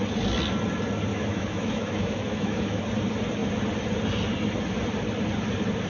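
Steady drone of the diesel engines of a Vögele Super 1900-2 asphalt paver and the dump truck tipping asphalt into its hopper, with a brief knock about half a second in.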